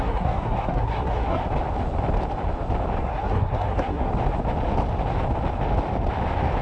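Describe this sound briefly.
Loud, steady wind rush buffeting the microphone of a camera on a motorcycle moving at road speed, with the bike's running sound under it.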